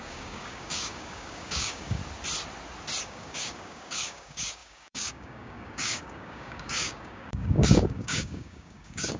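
Hand trigger spray bottle squirting detailing product onto a car's paintwork in a quick series of short sprays, roughly one every half second to second. A louder dull thump comes about seven and a half seconds in.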